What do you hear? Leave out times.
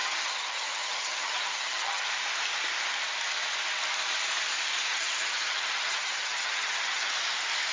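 HO scale model freight train rolling along the track: a steady clattering rush of the cars' small wheels on the rails.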